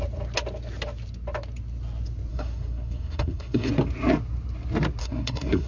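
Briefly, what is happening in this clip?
Plastic wiring connectors and a truck's instrument cluster being handled and pushed into place: scattered clicks, taps and rattles, over a steady low rumble.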